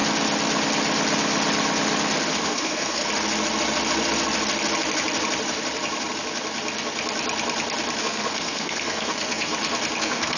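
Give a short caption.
Mitsubishi MAZ4 all-metal domestic sewing machine stitching through fabric.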